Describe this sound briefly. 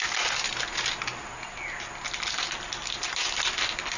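Crinkling and a rapid scatter of small clicks and taps as things are handled at close range.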